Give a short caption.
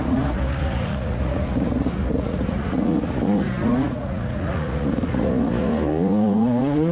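TM Racing 125 MX two-stroke motocross engine under hard riding, revving up and dropping back again and again as the rider accelerates through the gears and shuts off for turns and jumps.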